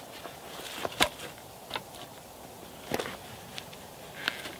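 A birch log being handled on twiggy woodland floor, with footsteps: a handful of separate sharp knocks and crackles, the loudest about a second in.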